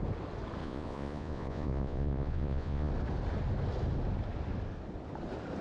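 Wind buffeting the microphone over waves washing and breaking against jetty rocks, the low wind rumble heavier in the middle.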